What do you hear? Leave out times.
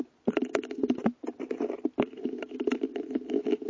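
A small hand carving gouge cuts and scrapes into a wooden relief in quick, short strokes.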